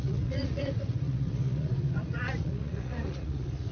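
An engine running steadily nearby, a low, even hum with a fast regular pulse, under scattered voices of people gathered around.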